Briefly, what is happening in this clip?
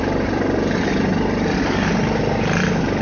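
Small 110 cc ATV engine running under throttle as it is ridden through mud.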